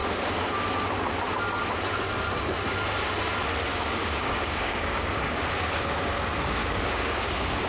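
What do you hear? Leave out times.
Heavy diesel engine of a Shantui crawler bulldozer running steadily under load while pushing dirt, with a deep rumble.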